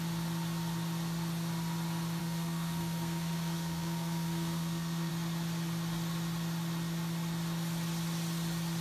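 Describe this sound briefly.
CNC milling machine running steadily: a constant hum over an even hiss.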